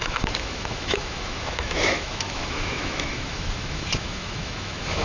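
Firework crackling as it burns out: a quick cluster of sharp pops at the start, then single pops spaced a second or more apart over a steady hiss.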